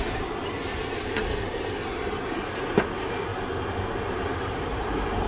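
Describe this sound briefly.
Propane torch burning with a steady roar while lead melts in a small metal pan.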